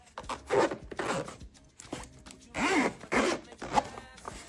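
Zipper on a GoPro camera carrying case being pulled open around the case in a series of short zipping strokes.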